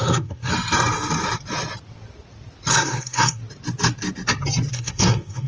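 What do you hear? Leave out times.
Metal parts scraping and sliding against an air rifle's steel compression tube as it is handled and put back together.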